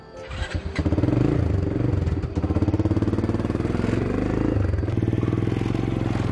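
Small motorbike engine starting after a few sharp clicks, about half a second in, then running with a rapid putter, its pitch rising and falling a few times as it is revved.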